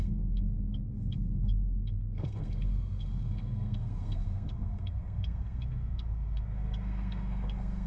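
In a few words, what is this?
car exhaust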